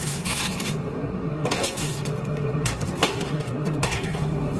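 Metal oven peel scraping and clanking against the hearth and the logs as wood is pushed to the back of a wood-fired oven's chamber, in a string of irregular knocks. A steady low hum runs underneath.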